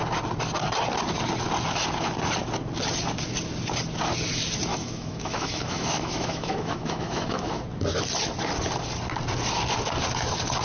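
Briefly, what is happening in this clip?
Cardstock and ribbon rustling and crinkling as hands fold a small paper box closed and tie a ribbon around it, with scattered small taps and clicks.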